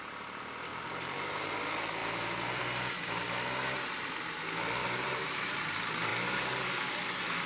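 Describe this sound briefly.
Farm tractor engines running hard in a race, the engine note stepping up and down in pitch as they accelerate.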